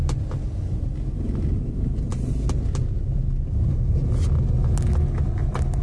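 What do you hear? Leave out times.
Steady low vehicle rumble with scattered light clicks and knocks.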